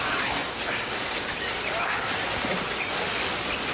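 Steady outdoor background hiss, with faint, indistinct voices now and then.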